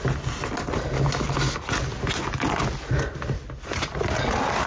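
Plastic binder pocket pages and photocards rustling and clicking as cards are slid into the sleeves and the page is handled. The sound is faint and irregular, with one sharper click about two and a half seconds in.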